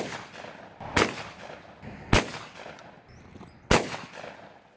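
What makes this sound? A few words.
shotgun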